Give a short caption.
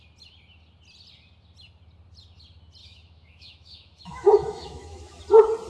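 A waterfall's steady rush with faint bird chirps, which cuts off sharply to birdsong chirping on its own.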